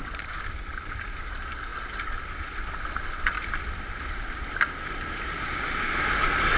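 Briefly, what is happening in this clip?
Kayak paddles dipping and splashing in a steady rhythm, with water rushing past the hull and wind buffeting the microphone.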